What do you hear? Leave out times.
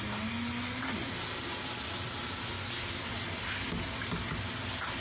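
Water running from a kitchen tap into a stainless steel sink as a plastic pitcher is filled and emptied into a crock pot, a steady splashing hiss.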